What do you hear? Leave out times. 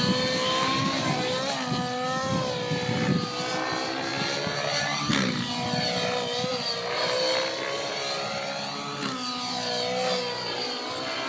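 Align T-Rex 700N nitro RC helicopter's two-stroke glow engine and rotor running hard in flight.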